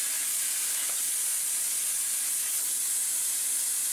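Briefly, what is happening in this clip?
Laser cutting head's assist-gas jet hissing steadily as it cuts sheet metal.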